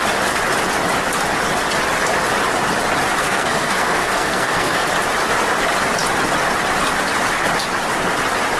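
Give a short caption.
Steady rain falling in a dense, even hiss, with scattered single drops ticking through it.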